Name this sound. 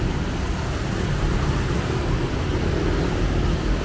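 traffic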